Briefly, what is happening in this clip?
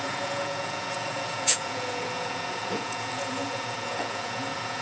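Metal lathe running with its chuck spinning, the motor and gearing giving a steady whine.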